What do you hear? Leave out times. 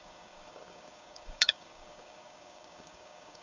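Chicken and sausage in pan sauce sizzling steadily in a skillet.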